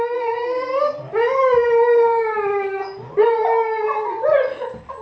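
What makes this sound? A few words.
dog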